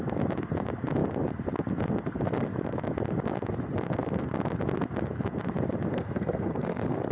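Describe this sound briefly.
Wind buffeting the microphone, with the pool's water moving and splashing beneath it.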